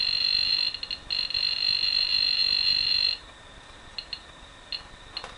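The piezoelectric speaker of a homemade Matchless induction-balance metal detector sounds a steady high-pitched alarm-like tone, signalling a metal target held about 29 cm from the coils. The tone breaks briefly once or twice, then stops a little after two and a half seconds in, leaving only a few faint short chirps.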